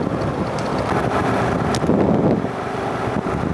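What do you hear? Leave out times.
Wind buffeting the microphone of a camera carried on a moving motor scooter, with the scooter's engine and road noise running steadily underneath.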